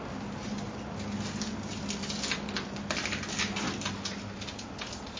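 Blue painter's tape being peeled off a rough wooden beam, crackling and ripping in an irregular run of small pops, over a faint low hum.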